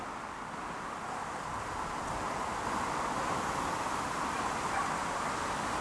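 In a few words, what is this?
jet engine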